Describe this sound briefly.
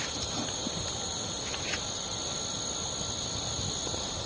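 Steady high-pitched chorus of insects, a continuous shrill buzz. Over it come scattered light crackles and rustles of footsteps and handling in dry brush.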